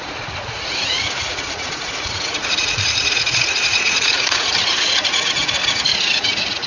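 Raspberry Pi Cat wheeled robot's drive motors whining as it runs over brick paving, the whine gliding up in pitch about half a second in and then holding steady. A single sharp click sounds near the middle.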